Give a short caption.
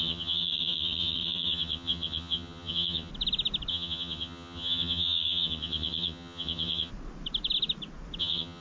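A small bird singing: short buzzy trills repeated one after another with brief gaps, over a faint low rumble.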